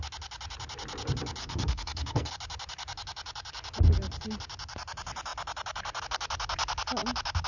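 Ghost-hunting spirit box sweeping through radio stations, giving a rhythmic chopped static at about ten pulses a second. A single dull thump about three and a half seconds in.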